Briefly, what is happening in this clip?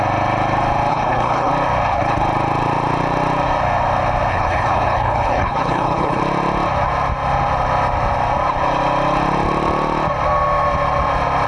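Air-cooled 400 cc parallel-twin engine of a 1991 Suzuki GS400E, fitted with a one-off silencer, running under way. The revs climb and drop again and again, with short breaks between the climbs.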